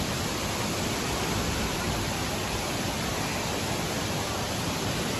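Waterfall's water rushing: a steady, even hiss with no breaks.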